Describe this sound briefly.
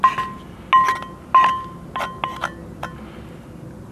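A wooden spoon knocking mushrooms out of a small cast iron skillet onto a wooden plate.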